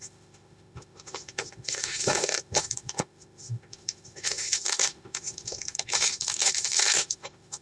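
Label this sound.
card pack wrapper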